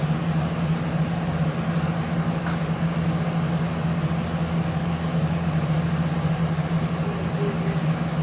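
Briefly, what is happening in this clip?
Steady low mechanical hum over a faint hiss, unchanging throughout, like a motor running at a constant speed.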